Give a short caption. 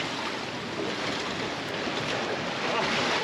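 Surf washing against a rocky jetty, mixed with wind buffeting the microphone.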